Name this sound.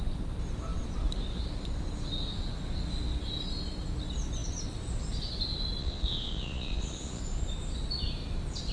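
songbird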